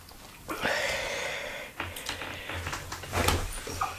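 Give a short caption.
A man breathing hard from the burn of an extremely hot chili chip.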